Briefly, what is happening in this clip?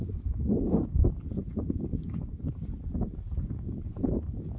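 Wind rumbling on the microphone, with irregular footsteps on the bridge's wooden deck boards.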